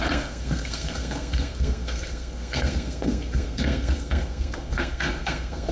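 Hands rubbing olive oil over raw chicken thighs: faint, irregular wet squishes and light slaps.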